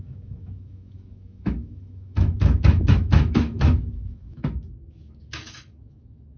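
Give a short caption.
Metal tree stand parts being handled and knocked against each other.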